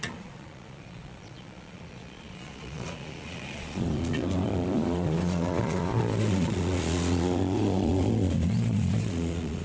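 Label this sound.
vehicle engine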